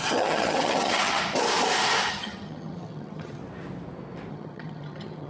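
Pneumatic impact wrench running in two quick bursts over about two seconds, hammering an M10 engine-stand adapter bolt tight into the engine block.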